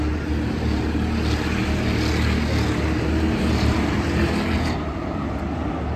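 A field of race cars lapping a short oval, their engines blending into one steady drone.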